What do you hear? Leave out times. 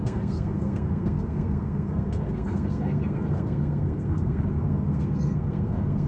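Cabin noise inside a Boeing 737 taxiing at low power: a steady low engine hum with scattered small clicks and rattles, and passengers' voices.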